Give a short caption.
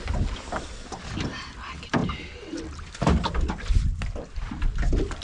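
Water slapping against a small aluminium boat's hull, with irregular knocks and scrapes as a crab drop net's rope is hauled in hand over hand over the side, over a low wind rumble.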